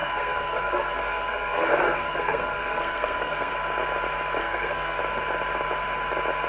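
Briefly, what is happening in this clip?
Steady test tone over hiss from a Rotel RVC230 FM CB radio's receiver through the instrument speaker, fed a modulated signal from a signal generator for a SINAD sensitivity check.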